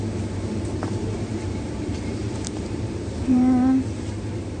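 Steady low indoor hum of a grocery store, like refrigeration or air-conditioning noise. About three and a half seconds in, a person's voice briefly sounds one short held note.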